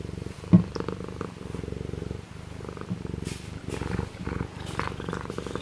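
Himalayan cat purring faintly and steadily close to the microphone, with one brief sharp knock about a second in.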